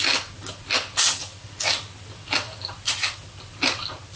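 Eating sounds at the mouth: khanom jeen rice noodles being slurped in and papaya salad chewed, about ten short, faint wet slurps and smacks.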